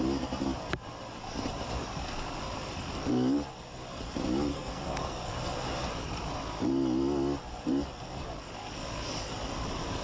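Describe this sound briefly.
2015 Beta 250RR two-stroke enduro bike engine under hard riding.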